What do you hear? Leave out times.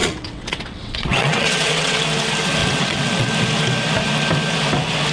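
Liberty Omnivore 2 HP submersible grinder pump running in an open tank of water, grinding an adult diaper.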